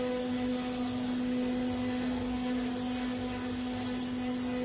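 CNC wood router running as it carves a teak door panel, a steady hum held at one even pitch.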